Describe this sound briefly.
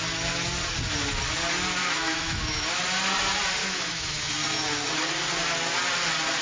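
Quadcopter's four brushless motors and propellers buzzing as it flies low, the pitch of the whine wavering up and down as the motors speed up and slow down to hold it level. One motor is a DJI 2212 among three 2215s, and the craft flies fine with the mismatch.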